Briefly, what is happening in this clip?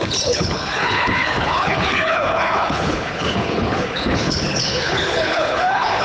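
Live basketball game sound in a gymnasium: a ball bouncing on the court among many short knocks, with indistinct shouts from players and onlookers, all echoing in the hall.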